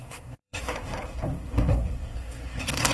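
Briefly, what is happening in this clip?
Light metallic clinking and rustling of hand tools and parts being handled inside a pickup cab.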